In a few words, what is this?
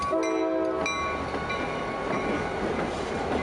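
freight train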